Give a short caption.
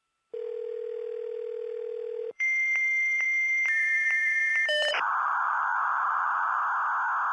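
Dial-up modem connecting.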